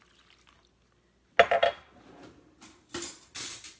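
Kitchen containers and utensils handled on a countertop: a sharp clank about one and a half seconds in, a few lighter knocks, then a brief rushing noise near the end.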